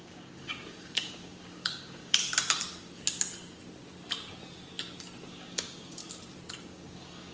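Crab leg shells cracking and snapping as they are broken and picked apart by hand: scattered sharp clicks, bunched most thickly about two to two and a half seconds in.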